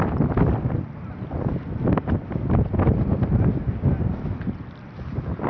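Wind buffeting a phone's microphone: a rumbling rush that rises and falls in uneven gusts, easing briefly about four and a half seconds in.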